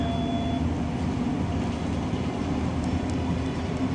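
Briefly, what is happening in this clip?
Steady engine drone and road noise of a moving city bus, heard from inside the passenger cabin.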